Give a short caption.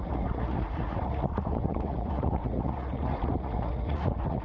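Water jets from a Bosch dishwasher's spray arms splattering over the dishes and the tub walls during the wash cycle, heard from inside the tub. It is a loud, steady rushing splatter with no breaks.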